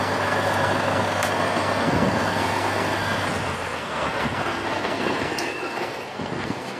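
Tanker truck's diesel engine idling steadily, with a couple of sharp clicks.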